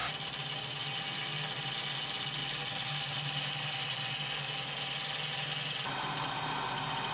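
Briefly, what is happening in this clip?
Electric drill drilling out a stripped screw in an Apple eMac's case.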